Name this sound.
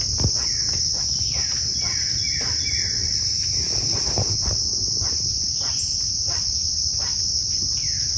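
insects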